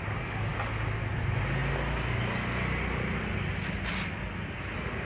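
Small motor-scooter engines running close by, a steady low engine hum over general street noise, with a brief high hiss about three and a half seconds in.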